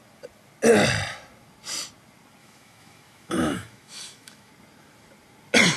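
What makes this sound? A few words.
cough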